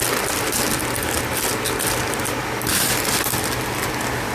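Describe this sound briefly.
Clear plastic packaging crinkling and rustling as it is handled and cut open with scissors. The rustling is irregular.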